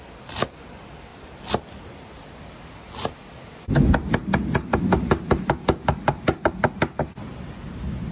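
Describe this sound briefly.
Chef's knife chopping fresh leaf celery on a wooden cutting board: a few single knocks.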